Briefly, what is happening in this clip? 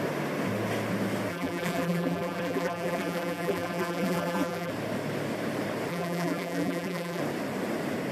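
Surf breaking and washing up a sandy beach as a steady rush of noise.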